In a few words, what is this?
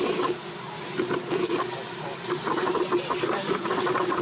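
rustling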